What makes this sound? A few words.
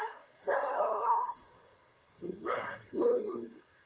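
dog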